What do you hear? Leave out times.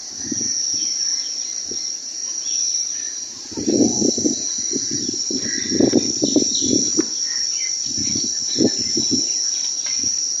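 A steady, high-pitched insect chorus drones throughout.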